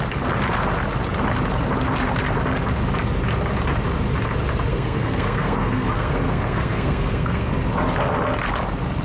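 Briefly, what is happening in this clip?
Takeuchi compact excavator's diesel engine running steadily as it digs out riprap rock.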